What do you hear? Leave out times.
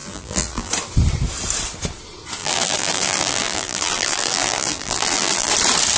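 Crinkling of the thin plastic wrapper of an instant-noodle multipack as it is handled and turned over.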